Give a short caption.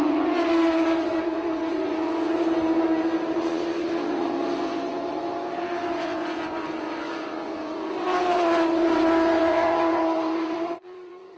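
Several shortcar racing cars' high-revving motorcycle engines running hard as a pack passes, their pitch shifting up and down with throttle and gear changes.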